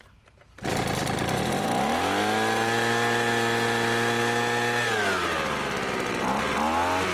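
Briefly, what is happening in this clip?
Ryobi two-stroke gas leaf blower starting after sitting unused for seven to eight months, primed and on full choke. After a loud rough noise and a short near-quiet gap.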